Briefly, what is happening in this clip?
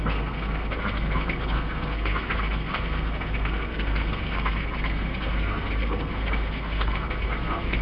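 Red fox eating from a metal food tray: faint, irregular clicks and smacks of chewing and licking over a steady hiss.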